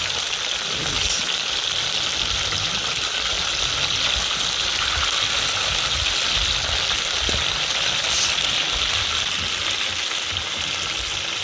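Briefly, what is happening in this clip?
Beef rump steaks frying in hot oil in a steel talandara pan.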